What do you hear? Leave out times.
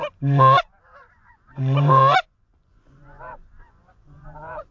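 Canada goose honks and clucks in quick runs of short, loud calls, some very close.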